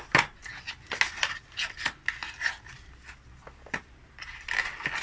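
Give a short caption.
Cardboard smartphone box being handled and unpacked: the inner box and tray rustling and scraping, with irregular light taps and clicks as parts are lifted out and set down.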